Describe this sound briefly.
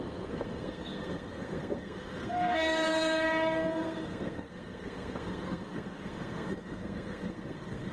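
WDG3A ALCO diesel-electric locomotive's engine running with a steady low drone as it moves its train slowly.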